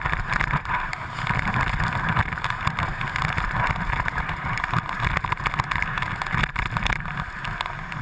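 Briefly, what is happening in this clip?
Water rushing and splashing against a stand-up paddleboard as it rides a breaking wave, with wind buffeting the board-mounted microphone.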